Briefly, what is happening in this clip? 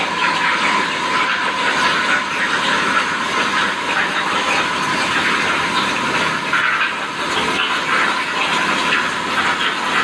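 CNC plasma cutter's torch cutting through steel plate: a loud, steady hiss of the cutting arc and gas with a steady tone running through it.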